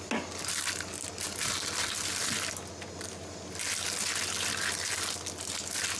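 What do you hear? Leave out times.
A hand in a thin plastic glove mixing marinated meat in a stainless-steel bowl, the glove crinkling as it stirs.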